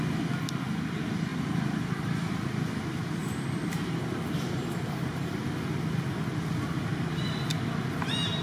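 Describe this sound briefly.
A steady low background rumble.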